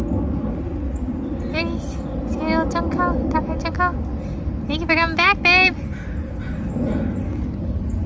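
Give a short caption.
A woman's high-pitched wordless voice.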